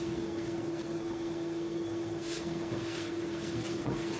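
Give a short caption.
Hands kneading soft yeast dough on a tabletop: faint, irregular pressing and patting strokes.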